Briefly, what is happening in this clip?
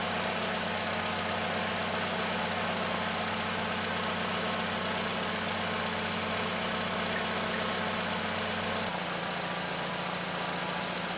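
Nissan Qashqai's 2.0-litre four-cylinder engine idling steadily.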